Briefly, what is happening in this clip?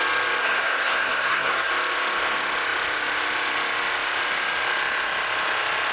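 Double-needle quilting machine running as it sews, a steady mechanical whir with a constant whine.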